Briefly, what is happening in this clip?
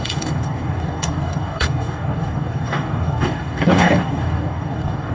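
Scattered knocks, clinks and rattles of a steel computer-case panel and hand tools being handled.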